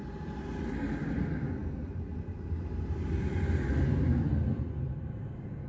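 Road traffic: motor vehicles passing close by on the road, a rumble of engine and tyres that swells twice, first about a second in, then louder about three and a half seconds in, before fading.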